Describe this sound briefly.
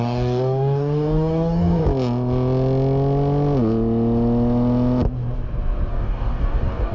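BMW M4 (F82) 3.0-litre twin-turbo straight-six heard at its tailpipes while driving: the engine revs up hard through quick dual-clutch upshifts, each a sudden drop in pitch.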